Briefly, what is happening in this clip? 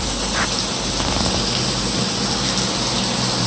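Pork neck slices sizzling on a tabletop grill pan: a steady hiss with light crackle, and a few faint clicks.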